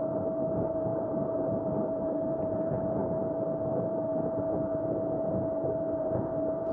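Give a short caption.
Razor SX500 electric dirt bike riding at a steady speed, its electric motor whining at one unchanging pitch over a constant rush of wind and tyre noise.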